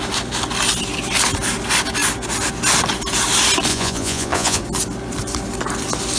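Paper rustling and sliding as a vintage postcard and a tag are handled and tucked into a paper envelope, then a journal page is turned near the end. One sharp tick about two thirds of the way through.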